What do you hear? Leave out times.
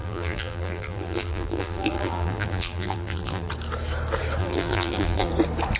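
Close-miked eating sounds: wet mouth clicks and smacking as soup is sucked off the fingers and soft food is chewed.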